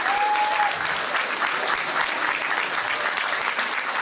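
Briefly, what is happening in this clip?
Audience applauding steadily and at length.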